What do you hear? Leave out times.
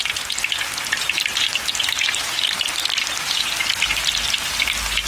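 Banana slices deep-frying in hot oil in a wok: a steady, dense sizzle full of tiny crackling pops.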